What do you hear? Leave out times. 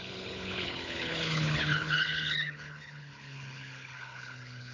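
Hatchback car drifting in circles: engine held at high revs while the rear tyres squeal and skid.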